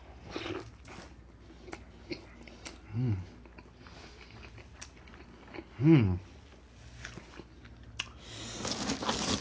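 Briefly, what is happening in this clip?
Close-miked chewing of a Western Bacon Cheeseburger and fries, with small wet mouth clicks and smacks.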